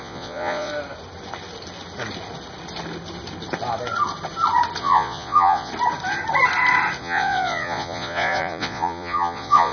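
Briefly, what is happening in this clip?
Barnyard chickens clucking and squawking in short calls.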